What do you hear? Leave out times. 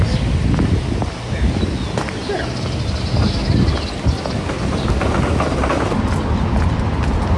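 Outdoor ambience.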